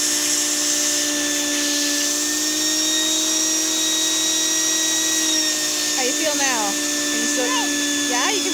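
Wet/dry shop vac running with a steady whine and rush of air while its hose nozzle is held to a child's nostril to suck out mucus; the pitch shifts slightly about two seconds in and again a little past the middle as the nozzle comes away from the nose. A voice talks over the motor in the last few seconds.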